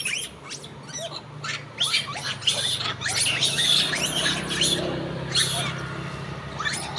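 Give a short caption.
A troop of long-tailed macaques giving short, scattered chirps and squeals as they crowd around for food, over the low hum of passing road traffic that grows louder late on.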